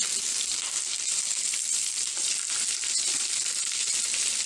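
Hot oil sizzling in a frying pan as boiled potatoes are crumbled into it by hand, a steady hiss with scattered crackles.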